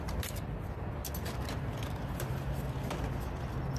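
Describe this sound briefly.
Scattered light metallic clicks and rattles as a window air conditioner's run capacitor and its wire connectors are handled and pulled out of their sheet-metal bracket, over a low steady background rumble.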